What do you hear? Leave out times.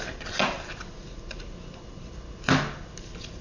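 Tarot cards being drawn from the deck and laid down on a wooden table: a few scattered taps and flicks.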